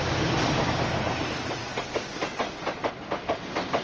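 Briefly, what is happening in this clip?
A diesel locomotive hauling a merry-go-round coal train passes with a loud engine sound.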